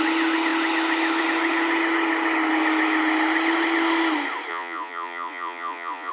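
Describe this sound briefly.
JCB tracked excavator running under work with a steady engine tone.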